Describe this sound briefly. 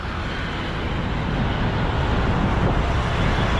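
Street ambience heard from a bicycle.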